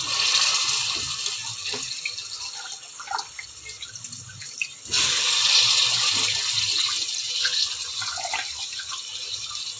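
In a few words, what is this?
water pouring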